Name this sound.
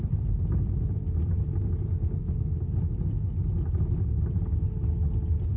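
vehicle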